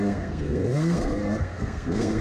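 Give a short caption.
Two-stroke dirt bike engine under hard riding, revving up and falling back again and again as the throttle is opened and shut on a motocross track.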